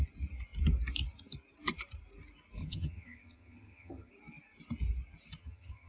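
Computer keyboard keystrokes clicking in short, irregular runs with pauses between them, as a word is typed.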